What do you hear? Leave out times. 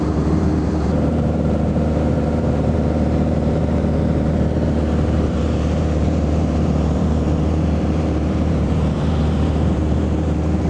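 Small propeller aircraft's engine and propeller droning steadily, heard from inside the cabin in cruising flight: a low rumble with several steady tones over it.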